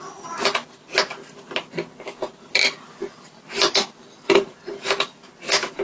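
Kitchen knife chopping peeled tinda (round gourd) into thick chunks on a wooden chopping board: a run of irregular sharp knocks of the blade through the gourd onto the board, about one or two a second.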